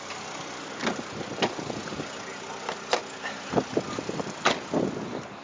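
2001 Acura 1.7 EL's four-cylinder engine idling steadily, with footsteps and several sharp clicks and knocks over it; the loudest knock comes about four and a half seconds in.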